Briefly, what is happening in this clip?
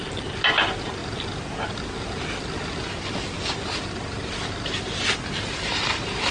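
Close-up eating sounds: a last mouthful of noodles being chewed.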